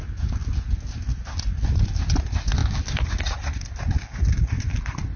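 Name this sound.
horse hooves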